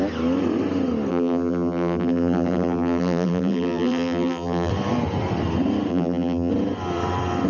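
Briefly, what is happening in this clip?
Dirt bike engine running under way, its revs rising and falling over and over as the throttle is worked through the gears.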